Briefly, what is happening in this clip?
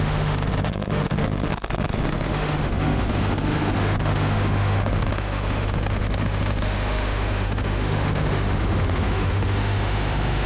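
Mini FPV quadcopter's Sunnysky 1306 brushless motors and propellers droning loudly and without a break, over a constant hiss.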